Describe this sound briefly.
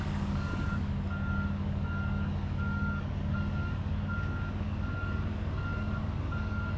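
Engine of a tracked utility vehicle running steadily as it moves.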